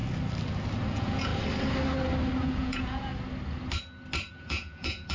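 A hammer driving a new ball bearing into the hub of a ceiling fan's end shield: a quick run of about seven sharp strikes in the last two seconds, over a steady low hum.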